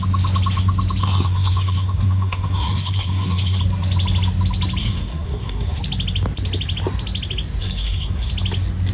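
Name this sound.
bird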